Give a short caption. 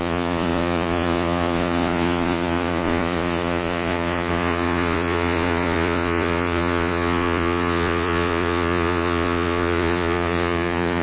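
Paddy thresher running steadily while threshing paddy, its drum, fan and drive giving a loud, even mechanical drone with a few steady tones.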